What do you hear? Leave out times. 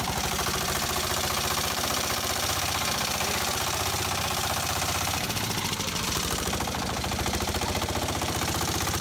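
A boat's diesel engine runs with a rapid knocking beat.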